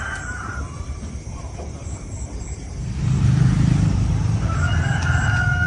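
A rooster crowing: one long crow about four and a half seconds in, with a shorter call at the very start. A low rumble comes in about two and a half seconds in and stays under it.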